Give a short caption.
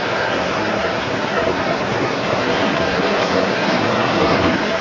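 Boeing 777-300ER's GE90 jet engines running at taxi idle, heard across the apron as a steady rush with a faint whine.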